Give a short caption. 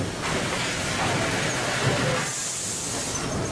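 Automatic bag-filling and bag-closing packaging line running.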